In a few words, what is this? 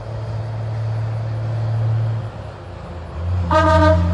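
steam whistle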